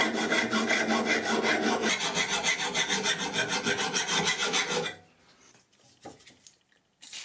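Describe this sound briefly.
Rapid back-and-forth rubbing strokes in two long bouts, separated by a quiet stretch with a few light clicks and knocks.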